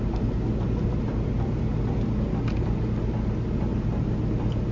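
Steady low hum of a car running, heard from inside its cabin, with a few faint clicks.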